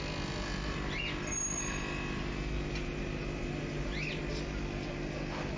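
Steady low motor hum, with two short high chirps, about a second in and again about four seconds in.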